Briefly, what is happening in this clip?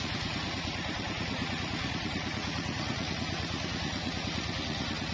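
Vertical band sawmill running steadily and sawing a pine log: a constant machine drone with a hiss of the blade in the wood.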